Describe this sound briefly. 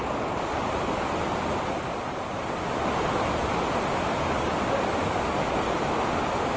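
Steady rush of a waterfall and the stream below it pouring over rocks.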